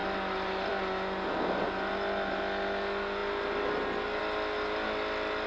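Small 1300 cc-class rally car engine heard from inside the cabin, pulling at steady revs with an even, unchanging note over a hiss of tyre and road noise.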